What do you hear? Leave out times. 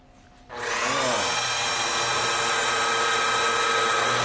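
Lefon Lite 4 tube saw's Metabo electric motor spinning its blade to cut through 2.5-inch stainless sanitary tubing.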